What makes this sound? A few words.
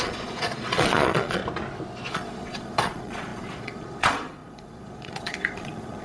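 egg cracking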